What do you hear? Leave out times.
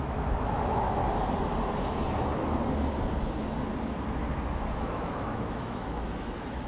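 Road traffic.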